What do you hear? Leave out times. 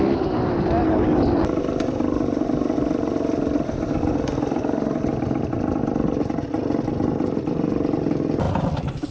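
KTM enduro dirt bike engine heard from the rider's own bike, revving up and down repeatedly with stretches held at a steady pitch as it climbs off-road.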